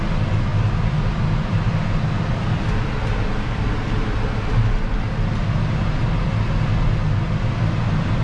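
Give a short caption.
John Deere 6155R tractor's six-cylinder diesel engine running steadily under load while pulling a reversible plough, heard from inside the cab.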